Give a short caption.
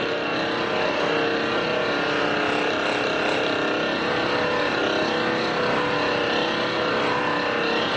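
Handheld percussion massage gun running steadily, its motor humming without a break while it is worked over the neck and upper back.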